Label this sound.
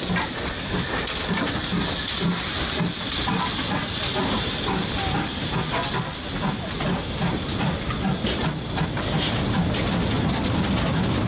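steam train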